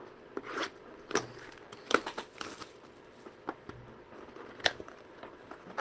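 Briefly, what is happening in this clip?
Trading cards being handled and set down, giving scattered light clicks and taps.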